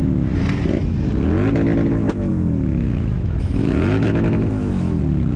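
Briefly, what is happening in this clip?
Several stationary motorcycle and scooter engines running and being revved. Steady idle in the first part.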